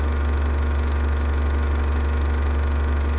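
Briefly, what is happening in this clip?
16mm cine projector running steadily, a continuous motor hum and mechanical whirr.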